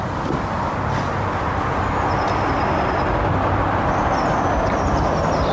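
Outdoor garden ambience: a steady rushing background, with faint high bird chirps twice, about two seconds in and again from about four seconds. A light knock comes about half a second in.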